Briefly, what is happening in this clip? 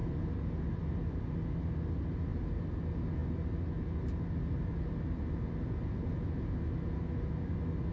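Jet airliner cruising, heard from inside the cabin: a steady, unchanging drone of the engines and rushing air, heaviest in the low end.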